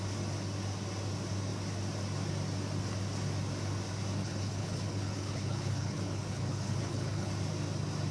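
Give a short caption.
Steady low electrical or machine hum with an even hiss over it, unchanging throughout.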